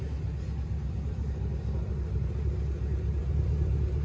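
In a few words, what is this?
car engine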